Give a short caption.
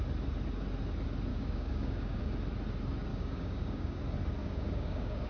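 Steady outdoor rumble, heaviest in the low bass.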